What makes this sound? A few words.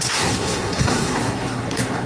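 room tone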